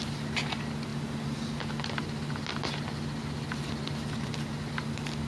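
Small scattered clicks and ticks of a metal hook and rubber loom bands being handled, the loudest about two and a half seconds in, over a steady low hum.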